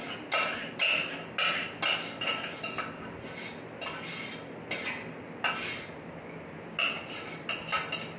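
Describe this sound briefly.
A metal utensil scraping and clinking against a stainless steel saucepan as thick cheese sauce is scraped out into a bowl, in irregular repeated knocks and scrapes.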